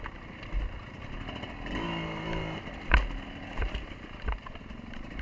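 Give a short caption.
Off-road motorcycle engine running at low revs, picking up and falling back with throttle blips during a slow descent over rocks. Sharp knocks and clatter.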